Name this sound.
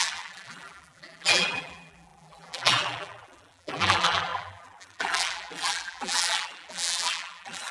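wallpaper spatula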